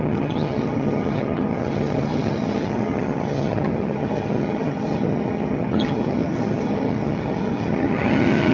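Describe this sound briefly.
A CLAAS Lexion 7500 combine running, heard from inside the cab: a steady machine hum with several held tones.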